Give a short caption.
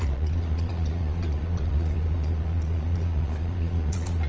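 Young macaque chewing pieces of fruit, heard as irregular small clicks, over a steady low hum.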